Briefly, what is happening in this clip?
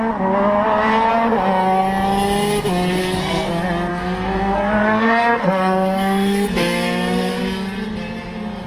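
Modena KZ 125 two-stroke shifter kart engine under hard acceleration, its pitch climbing and dropping back in repeated steps as it goes up through the gears.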